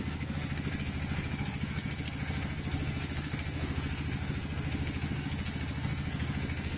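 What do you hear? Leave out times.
Band sawmill running with a steady, unchanging engine-like drone.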